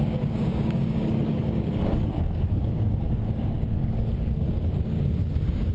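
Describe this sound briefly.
Single-engine high-wing jump plane's engine and propeller droning steadily, heard from inside the cabin with a steady low hum and a rush of air.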